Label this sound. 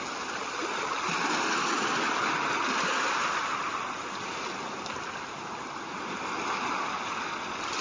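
ocean waves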